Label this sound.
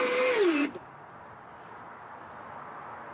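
power drill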